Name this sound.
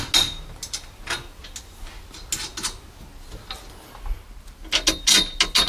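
ratchet wrench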